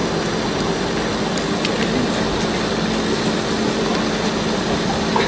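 Steady hum of running machinery, an engine-like drone holding one pitch, with a few faint clicks.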